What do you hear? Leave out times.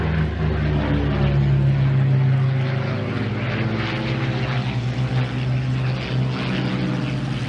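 Messerschmitt Bf 109 G-12 two-seater with a Rolls-Royce Merlin V12 engine flying past overhead, its engine note swelling and dropping in pitch as it passes.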